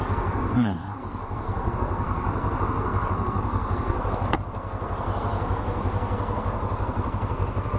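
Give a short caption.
Kawasaki Ninja 500's parallel-twin engine.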